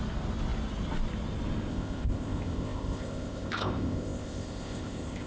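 Diesel truck engine idling, a steady low running sound, with a brief click about three and a half seconds in.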